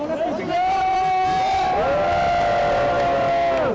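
Excited people's voices greeting someone with a long, loud, high-pitched held shout of joy that starts about a second in, with a second voice joining halfway through; both fall in pitch and cut off near the end.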